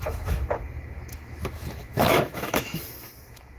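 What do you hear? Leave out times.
Light clicks and a few sharp knocks: hand work on parts in a car's engine bay.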